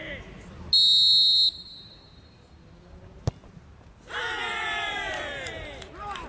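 A referee's whistle blows one short steady blast, the loudest sound here. About two seconds later comes a single sharp thud as a penalty kick strikes the football, and then several voices shout and cheer in reaction.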